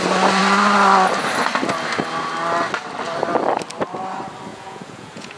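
Škoda Fabia rally cars at full throttle on a gravel stage: a loud engine at high revs with several sharp cracks. After about 4 s a second car is heard, further off and quieter.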